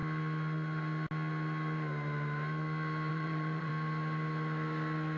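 An outdoor airship's thrust motors heard through its onboard camera: a steady hum made of several pitched tones, dipping slightly in pitch for under a second about one and a half seconds in as motor speed changes. A single sharp click about a second in.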